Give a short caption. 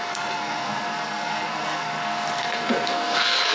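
Sharp LMV50 vertical mill running, its spindle turning an edge finder, a steady hum with one held tone and a few light clicks.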